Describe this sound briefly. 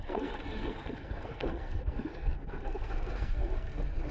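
A large hooked fish thrashing and splashing at the water's surface while being played on a rod, in two spells.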